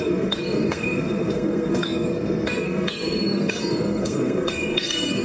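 Hand hammer striking hot square steel stock on an anvil, about two to three blows a second, each with a short metallic ring, bending the finial back in on itself. A steady low hum runs underneath.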